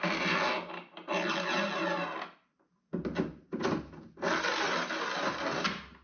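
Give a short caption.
Metal axle rod scraping and rubbing as it is pushed through the plastic body of a lawn mower, in two long stretches, after a few sharp knocks.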